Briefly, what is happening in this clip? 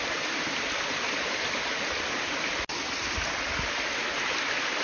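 Small stream of water cascading down a mossy rock channel, a steady running splash.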